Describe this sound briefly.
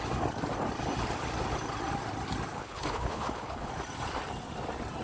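Motorbike engine running under a steady rumble of wind noise on the microphone.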